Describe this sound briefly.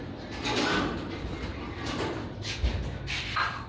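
A few short clinks and rattles from wire bird cages and their feeding dishes being handled as the dishes are taken out.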